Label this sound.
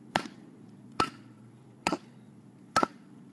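knife batoning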